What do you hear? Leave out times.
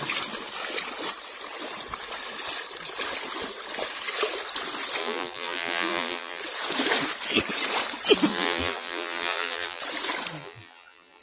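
A shallow stream trickling over a stony bed, with scattered small splashes.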